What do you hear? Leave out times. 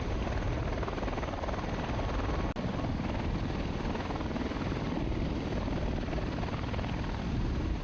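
MV-22 Osprey tiltrotors running on the ground with proprotors turning: a steady, dense rotor and turbine noise, heavy in the low end, that swells and eases slightly.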